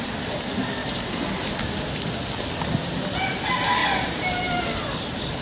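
A rooster crowing once, a single drawn-out call starting a little past halfway and falling in pitch at the end, over a steady outdoor hiss with a few faint ticks.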